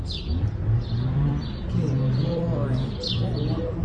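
Small birds chirping, a string of short falling calls, over a low indistinct voice.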